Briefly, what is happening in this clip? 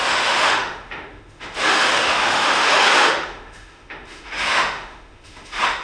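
Steel hand trowel scraping tile adhesive across a wall in repeated strokes.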